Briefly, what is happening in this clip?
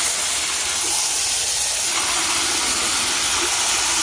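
Water jetting from a hose spray nozzle onto a plastic toy excavator, a steady hissing spray that washes off the mud.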